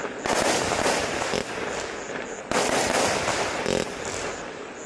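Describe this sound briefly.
Black Cat Space Race single-ignition firework firing shells.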